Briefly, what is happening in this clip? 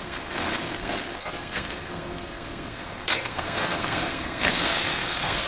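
Clear plastic stretch wrap pulled off a hand roll and wound taut around a shelter frame, giving a light crackling rustle.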